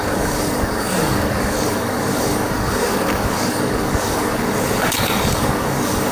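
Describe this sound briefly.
Steady wind noise rumbling on the microphone.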